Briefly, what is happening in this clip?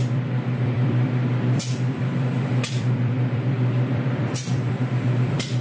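Steady hum of a spray booth's built-in extraction fan.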